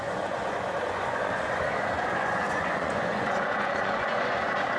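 Simulated diesel truck engine sound played by a radio-controlled Scania tow truck's sound module, running steadily and growing a little louder about three and a half seconds in.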